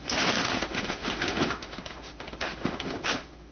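Plastic pouch of peeled garlic crinkling and rustling as a hand rummages inside it for cloves, in quick irregular crackles that are densest in the first second and a half and then thin out.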